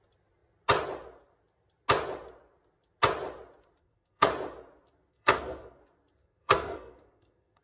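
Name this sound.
pistol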